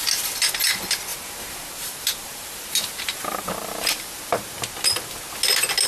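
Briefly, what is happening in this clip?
Metal hand tools clinking and knocking against the parts of a dismantled NSU Max 250 motorcycle engine as it is taken apart with a spanner and a puller: a string of scattered sharp clicks.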